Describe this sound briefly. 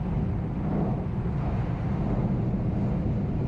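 Nozomi Shinkansen bullet train running at speed, heard from inside the passenger car.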